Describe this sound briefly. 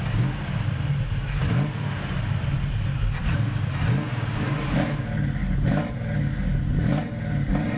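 1968 Chevrolet Camaro's numbers-matching 327 V8 running and being revved several times.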